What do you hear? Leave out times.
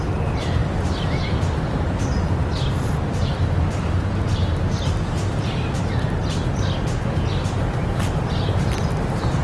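Outdoor ambience: a steady low rumble with footsteps on a paved path and scattered short bird calls.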